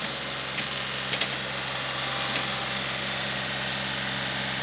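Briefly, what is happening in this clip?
John Deere 2038R compact tractor's three-cylinder diesel engine running steadily while its front-loader bucket digs into sod.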